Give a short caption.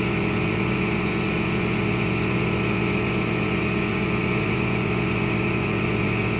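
A machine running steadily: a constant, unvarying hum with a hiss over it.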